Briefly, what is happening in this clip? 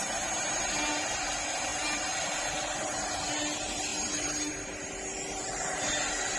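Door-lock side drilling machine at work.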